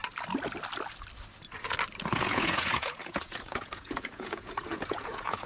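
Water sloshing and splashing as a basket of freshly gathered shellfish is shaken and rinsed to wash out the sand, with the shells clicking against each other. The sloshing is loudest and densest for about a second, starting roughly two seconds in.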